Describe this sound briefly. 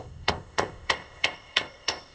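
Hammer driving a nail to tack the table saw's mounting in place.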